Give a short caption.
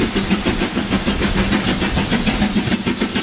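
BR Standard Class 5 4-6-0 steam locomotive passing with its exhaust beating in a quick, even rhythm.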